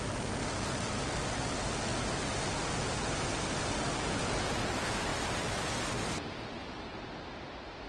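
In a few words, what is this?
rocket engine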